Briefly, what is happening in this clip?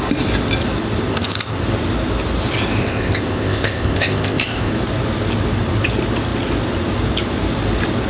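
Eating noodles with a fork from ceramic plates: wet slurping and chewing, with several short clinks of the metal fork on the plates. Underneath is the steady, loud hum of a room air conditioner.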